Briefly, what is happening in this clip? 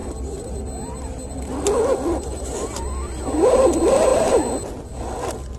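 RC scale crawler's electric motor and gears whining in short throttle bursts that rise and fall in pitch, with clicks and scraping from rocks under the tyres.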